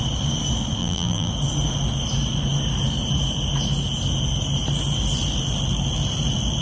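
Insects droning steadily, a high-pitched whine made of several held tones at once, with a faint low hum underneath.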